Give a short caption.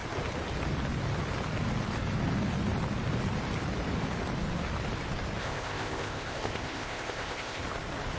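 Steady rain falling on wet stone pavement, an even hiss with no break.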